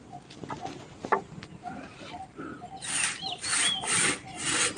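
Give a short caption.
Hand saw cutting through a felled tree trunk.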